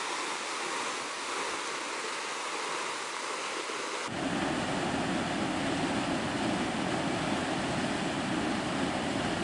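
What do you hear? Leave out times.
Waterfalls rushing steadily.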